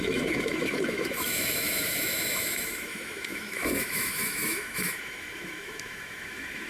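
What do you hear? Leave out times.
Scuba diver breathing through a regulator underwater, breath after breath.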